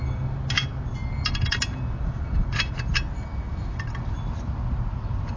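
Steel 3/8 wrench clinking on the cover's mounting nut while tightening a brake caliper cover: scattered sharp metallic clicks with a short ring, a quick cluster of them about one and a half seconds in and two more about three seconds in.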